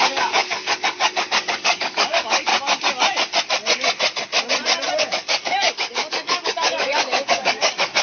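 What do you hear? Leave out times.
Hand-cranked chaff cutter chopping dry fodder stalks.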